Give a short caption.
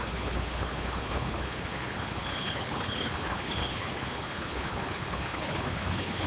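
Steady rain falling.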